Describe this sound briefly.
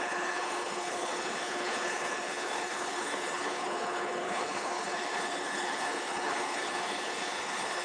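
An electric power tool running steadily while it works wood, a constant motor whine under a rough cutting noise.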